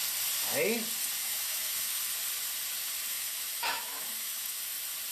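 Clams sizzling in hot olive oil in a frying pan as they start to steam: a steady frying hiss, with one short knock about four seconds in.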